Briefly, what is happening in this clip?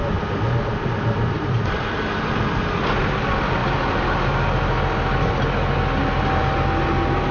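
Farm tractor's diesel engine running steadily while a manure spreader is hitched up.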